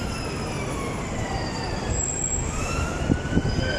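Emergency vehicle siren wailing, its pitch slowly falling and then rising again, over the steady noise of street traffic.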